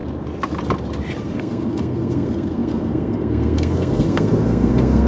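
Road and engine noise inside a moving car's cabin, growing steadily louder, with a couple of faint clicks about half a second in.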